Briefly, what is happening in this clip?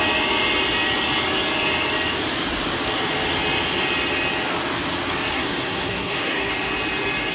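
O scale model trains running on three-rail track, the locomotive's onboard sound system playing a steady diesel engine drone.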